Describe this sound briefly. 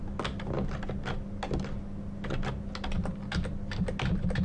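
Typing on a computer keyboard: irregular keystrokes in quick runs with short pauses, over a steady low hum.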